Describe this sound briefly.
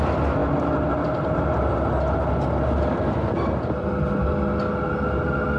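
Melbourne tram running along its street track, heard from inside the car.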